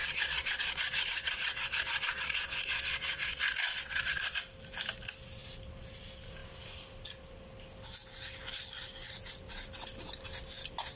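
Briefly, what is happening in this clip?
Small stiff-bristled brush scrubbing the wet filigree of a brass wall hanging in quick back-and-forth strokes, in long runs with short pauses.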